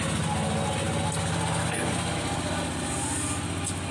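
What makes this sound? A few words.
engine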